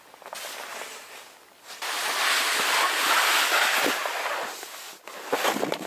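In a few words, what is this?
firewood logs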